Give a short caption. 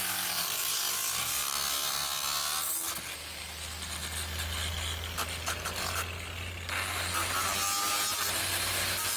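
A low hum.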